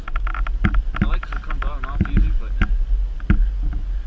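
Stopped snowmobile with a low steady rumble under a run of sharp clicks and knocks close to the camera, and a brief muffled voice in the middle.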